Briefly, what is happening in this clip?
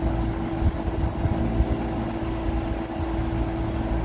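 Idling road vehicle engine.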